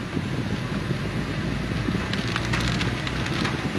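Steady low rumble with a dense crackle, heard inside a car driving through heavy rain: rain drumming on the car body, with tyre noise on the flooded road.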